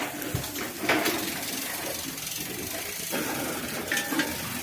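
Pork sizzling over charcoal in a hinged wire grill basket, with several short metallic clicks and rattles as the basket is handled.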